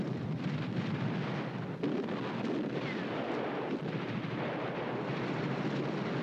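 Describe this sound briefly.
Battle sound.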